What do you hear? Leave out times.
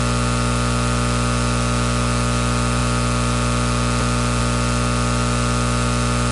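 Steady electrical mains hum and buzz with a stack of fixed overtones over an even hiss, unchanging throughout, with no voices coming through. This is the sign of the audio feed's signal having dropped out, leaving only the sound system's hum.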